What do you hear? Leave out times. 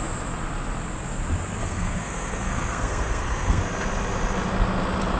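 Two cars pass one after the other, each rising and fading.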